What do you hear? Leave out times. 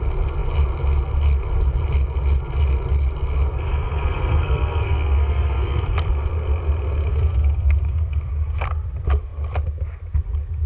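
Steady wind rush and tyre noise from a single-speed bike rolling downhill, buffeting a bike-mounted GoPro's microphone.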